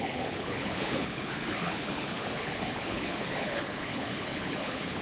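Indistinct chatter of people in the background over a steady rushing hiss.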